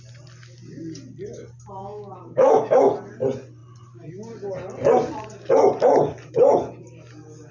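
A dog barking: about seven loud barks in two quick runs, with softer yips just before.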